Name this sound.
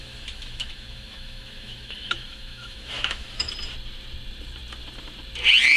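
rotary tool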